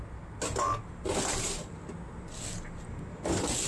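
A ladle stirring and scraping through cooked bihon noodles in a metal pot, in several short bursts; the sharpest comes a little under a second in.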